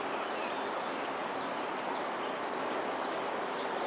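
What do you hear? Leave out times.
Steady outdoor background noise of a city.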